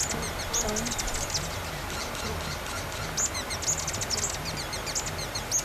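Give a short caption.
Male Peruvian sheartail hummingbird singing.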